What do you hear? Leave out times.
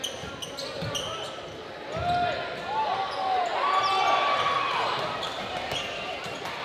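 A basketball being dribbled on a hardwood gym floor, in repeated bounces, with voices of players and spectators calling out across the gym.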